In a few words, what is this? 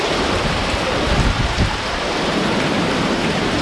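rain and wind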